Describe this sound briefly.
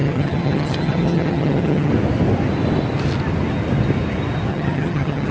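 Steady open-air city noise, the low rumble of distant traffic.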